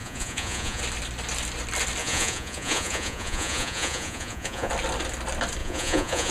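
Clear plastic bag crinkling and rustling as a microphone inside it is handled and packed into a small cardboard box, with a few faint knocks over a steady low hum.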